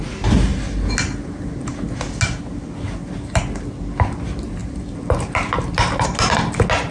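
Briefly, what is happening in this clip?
A hand mixing a thick yogurt-and-coriander marinade in a glass bowl.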